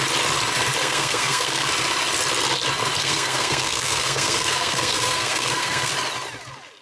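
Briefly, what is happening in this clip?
KitchenAid electric hand mixer beating an egg into creamed shortening and sugar in a steel bowl.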